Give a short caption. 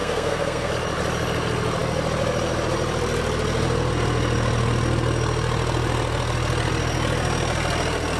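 Diesel excavator engine running steadily, its note shifting a little at times as the machine works.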